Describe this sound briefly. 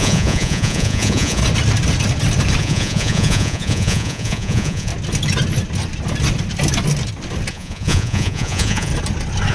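Jeep engine running as the vehicle drives along a rough road, heard from inside the open-sided cabin.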